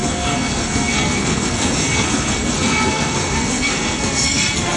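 Steam train running along the track: a steady, loud rumble of the locomotive and cars rolling.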